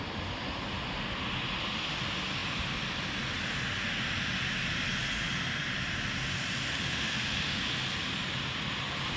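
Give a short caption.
Embraer E195 airliner taxiing, its two GE CF34-10E turbofan engines running at taxi power and growing steadily louder as it rolls closer.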